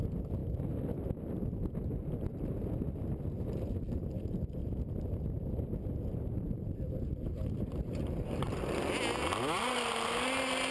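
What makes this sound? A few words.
motorcycle engine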